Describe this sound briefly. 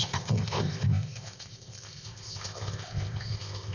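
Water running from a newly installed kitchen faucet into a stainless steel sink, a steady stream splashing on the basin.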